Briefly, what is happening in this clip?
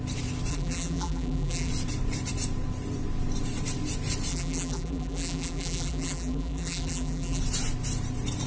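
Cotton pad rubbing over a plastic computer case fan, wiping dust off its frame and blades with isopropyl alcohol: faint, repeated scrubbing strokes.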